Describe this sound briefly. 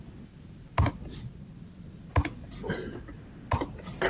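About eight sharp, irregularly spaced clicks from computer input.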